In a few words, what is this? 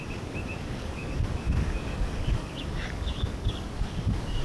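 bird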